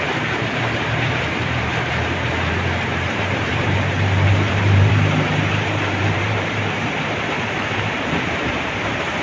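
Steady hiss of heavy rain falling on the river and the bridge. Under it is a low engine hum that grows louder in the middle and fades out near the end.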